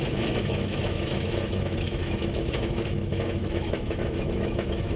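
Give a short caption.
Rally car engine, heard from inside the stripped, roll-caged cabin, driven hard on a gravel stage: the revs climb, drop back at each gear change and climb again, over steady road and tyre noise.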